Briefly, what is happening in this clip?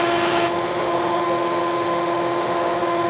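Festool plunge router running at steady high speed with a constant whine while its one-inch spiral bit surfaces a board in a flattening pass, with dust-extractor suction through the hose.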